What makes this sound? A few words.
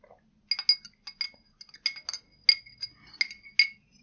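spoon and glass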